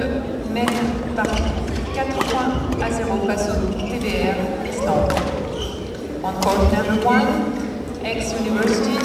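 Sports hall background: faint, overlapping chatter of distant voices in a large echoing hall, with a few sharp knocks or clicks.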